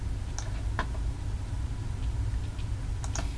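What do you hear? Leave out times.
A few short computer mouse clicks over a steady low hum.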